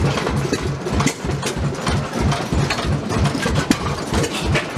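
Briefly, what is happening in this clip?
Vintage stationary engines running, a rapid, regular stream of exhaust beats.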